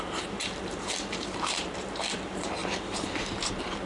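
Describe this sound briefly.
Close-up crisp crunching and chewing of raw leafy vegetables, irregular bites and crunches.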